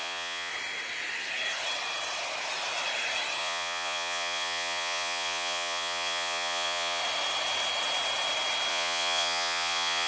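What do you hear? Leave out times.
L'ange Max Volume hot-air brush running, a steady rush of blown air with a thin, constant high motor whine.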